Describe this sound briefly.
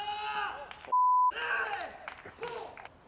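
A man's drawn-out cheering shout.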